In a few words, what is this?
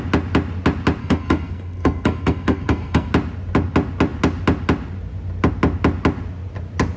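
tap-down tool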